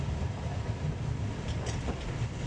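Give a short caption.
Tram running along its track, heard from inside the car: a steady low rumble of wheels on rails, with irregular clicks and knocks over the rail joints and a steady high whine underneath.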